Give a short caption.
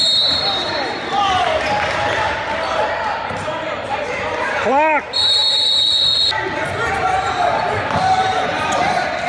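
Basketball game sounds in a large gym: a ball bouncing on the court and the voices of players and spectators.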